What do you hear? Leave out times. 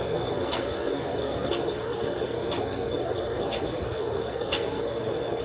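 Crickets at night.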